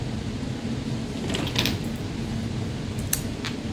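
Steady hum of a room air conditioner running, with a few light clicks and rustles from small plastic fragrance refills being handled, around the middle and once near the end.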